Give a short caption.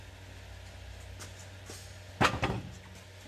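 Impact wrench run in five short bursts, hammering the lug nuts down on a rear wheel, after a couple of metallic knocks as the wheel is fitted to the hub.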